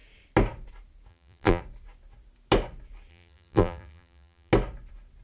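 A lump of clay being rocked onto its edge and pounded down on a board, six thumps about a second apart, as it is stretched into a tapered carrot for pulling mug handles.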